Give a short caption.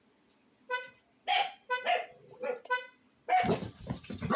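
A dog barking.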